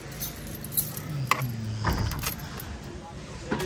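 A bunch of car keys jangling, with a few sharp clicks, as a hand works the key in a car's ignition.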